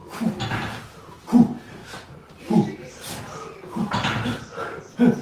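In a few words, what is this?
breathing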